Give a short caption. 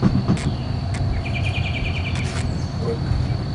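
Insects calling.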